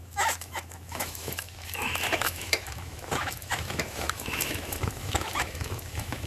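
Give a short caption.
Bicycle tyres crunching over a gravel road.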